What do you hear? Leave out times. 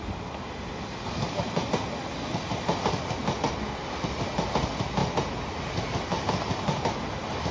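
A Great Western Railway Hitachi Intercity Express Train passing, its wheels clattering over the rail joints in dense, rapid clicks.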